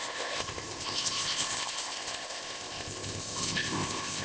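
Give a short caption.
Pepper appam batter sizzling in hot oil in the wells of an appam pan as fresh ladlefuls are dropped in. A steady frying hiss, louder in stretches.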